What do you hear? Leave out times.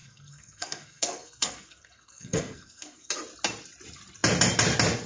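Slotted spatula stirring a simmering chicken and potato stew in a frying pan: repeated clicks and scrapes against the pan over faint bubbling liquid.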